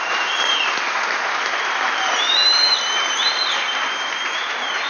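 Audience applauding, with high whistles over it: a short one about half a second in, then a longer wavering one from about two seconds in until near the end.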